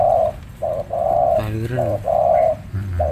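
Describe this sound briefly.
Spotted doves cooing.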